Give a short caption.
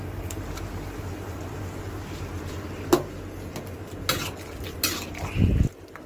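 Metal spatula scraping and knocking against a wok while stirring pork menudo simmering in tomato sauce.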